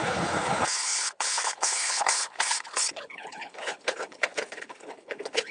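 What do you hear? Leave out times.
Handheld gas torch on a yellow fuel cylinder burning with a steady, loud hiss as its flame heats a pipe fitting at the water valve. The hiss cuts off and returns a few times.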